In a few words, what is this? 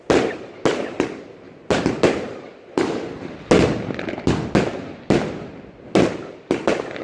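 firework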